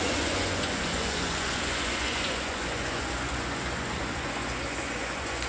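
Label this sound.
rain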